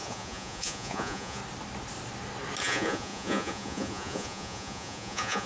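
Banana plugs on multimeter test leads being pulled out of and pushed into the sockets of a resistor box, with the leads rattling: a sharp click about half a second in, a cluster of small clicks and knocks around two and a half seconds in, and a few more near the end.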